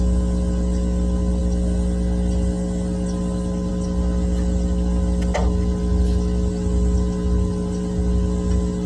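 Steady low electrical hum with faint room noise, and a single sharp click about five seconds in.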